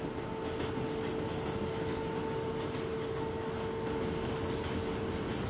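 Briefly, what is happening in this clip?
New York City Subway 7 express train running at speed, heard from inside the car: a steady rumble of wheels on rail.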